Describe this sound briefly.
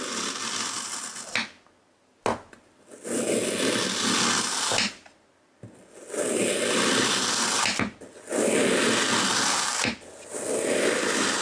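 A knife slicing again and again through a packed block of kinetic sand.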